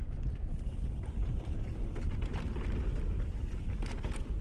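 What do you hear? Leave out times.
Wind rushing over the microphone of a mountain bike rider descending a dirt trail at speed, with the rumble of the tyres on the dirt and scattered clattering of the bike over bumps.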